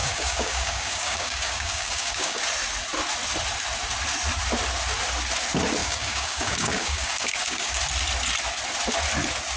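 Light clicks and knocks of small die-cast toy fire trucks being handled and set against each other in a plastic bowl: a few just after the start and a busier cluster from about two-thirds of the way in, over a steady hiss.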